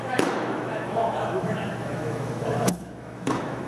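Baseball pitches smacking into a catcher's leather mitt: one sharp knock about half a second in, then two close together around three seconds in, among faint voices.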